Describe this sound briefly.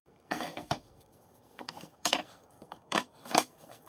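Wooden boards set down and knocked together on a wooden workbench: a run of irregular sharp knocks.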